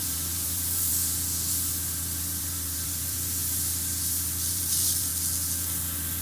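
Pop-up turf irrigation heads hissing steadily as compressed air blows the remaining water out of the lines as a fine mist, the sign that the zone is being emptied for winter. A steady low hum runs underneath, and the hiss swells briefly about four and a half seconds in.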